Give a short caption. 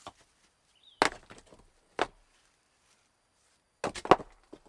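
Wood being chopped.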